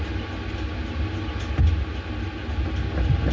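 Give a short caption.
Irregular knocks and clatter of food preparation at a kitchen counter, over a steady low rumble.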